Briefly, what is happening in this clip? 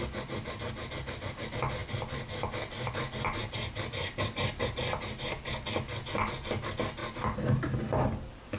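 Flat metal file rasping against a cast Zenith carburettor part in quick repeated strokes, taking down a fit machined too tight.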